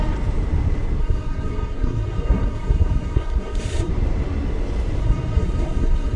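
Express passenger train running along the track: a loud, steady rumble of wheels and rushing air heard from an open door of the moving coach, with a brief high hiss about three and a half seconds in.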